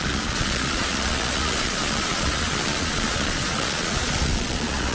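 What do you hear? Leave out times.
Fast, muddy mountain stream rushing over rocks and around logs: a steady, unbroken rush of water.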